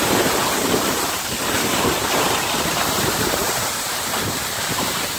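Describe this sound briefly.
Wind buffeting the microphone during a downhill ski run: a low, uneven rumble under a steady rushing hiss.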